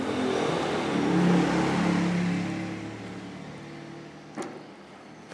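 A motor vehicle passing by on the road, its engine sound swelling to a peak about one and a half seconds in and fading away over the next two seconds. Two sharp clicks near the end.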